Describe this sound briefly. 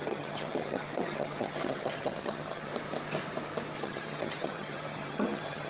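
Aquarium air pump humming steadily under the bubbling of an air stone.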